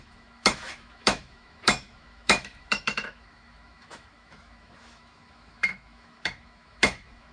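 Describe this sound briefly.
Hammer blows on leaf-spring steel over an anvil as a knife blade is forged.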